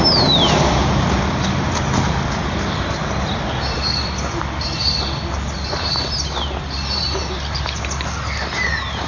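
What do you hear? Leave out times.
Birds chirping and calling, with short high calls repeated in runs and some quick downward whistles.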